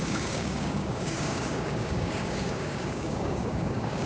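Wind gusting across the microphone over the steady low rumble of a sportfishing boat under way, with water washing along the hull.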